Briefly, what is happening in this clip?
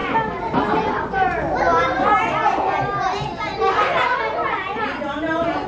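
Many children talking and calling out at once in a classroom, their voices overlapping into a continuous hubbub.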